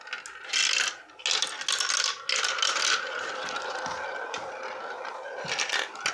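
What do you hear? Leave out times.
Marbles rolling and spinning around the plastic funnels of a toy marble run, a steady whirring rumble broken several times by bursts of sharp clicks and clatters as they drop through the funnel holes and strike the track pieces.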